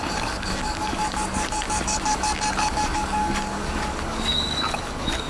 Rijeka, Croatia, Sub-zero SOund Walking - Over the bridge